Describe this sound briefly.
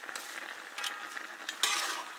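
Beef slices sizzling in a hot metal wok while a spatula scrapes and knocks against the pan in quick strokes, some of them ringing.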